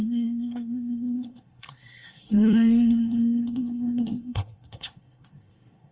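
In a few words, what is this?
humming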